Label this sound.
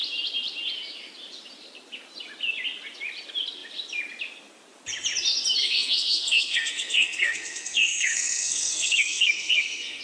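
birds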